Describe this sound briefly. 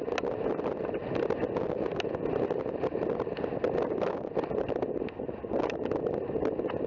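Wind rushing over the microphone, a steady noise broken by frequent crackles and pops.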